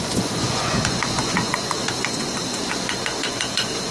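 Metal spoon clinking and scraping against a speckled enamelware bowl while stirring a thick marinade: a string of small, irregular clicks that come faster near the end.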